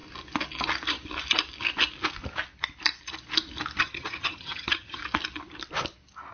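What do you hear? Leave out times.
Wet chewing and mouth smacking while eating beef-intestine hot pot with glass noodles and broth: a dense run of small clicks.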